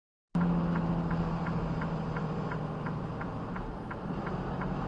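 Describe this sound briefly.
Truck driving at highway speed, heard from inside the cab: a steady engine drone and road noise.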